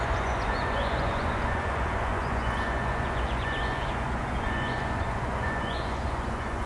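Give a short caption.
Low steady rumble of the PKP Energetyka PS-00.M rail inspection vehicle running slowly along the track towards the listener.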